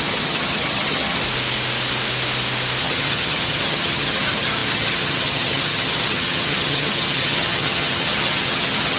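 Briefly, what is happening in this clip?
Jet engine of the Flash Fire jet truck running, heard at close range as a loud, steady rushing noise with a low hum underneath that strengthens and fades.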